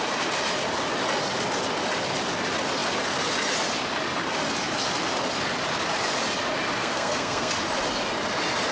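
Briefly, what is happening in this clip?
CSX intermodal freight train of double-stack well cars passing close by, a steady loud rumble with the rhythmic clickety-clack of its wheels over the rail joints.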